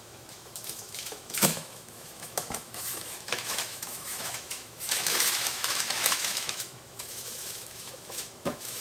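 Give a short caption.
Plastic containers and frozen food packages being handled, with a few sharp knocks and stretches of rustling.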